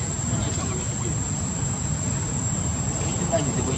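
A steady, high-pitched insect drone holding one tone throughout, over a low background rumble.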